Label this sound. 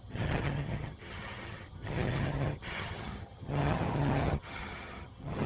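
breathing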